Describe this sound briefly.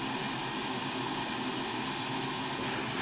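Steady background hiss.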